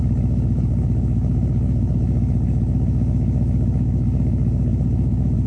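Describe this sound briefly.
GM LS V8 with a BTR Truck Norris camshaft idling cold, soon after a cold start in below-freezing weather. It runs steadily through shorty headers, high-flow catalytic converters and a 3-inch Borla XR1 muffler.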